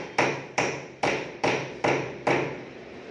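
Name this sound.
hammer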